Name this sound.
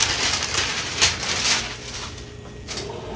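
paper rustling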